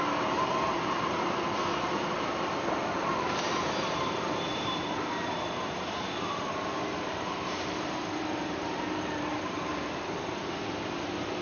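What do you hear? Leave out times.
Multi-tier stainless steel cooling conveyor running: a steady mechanical hum and rattle with a few held tones.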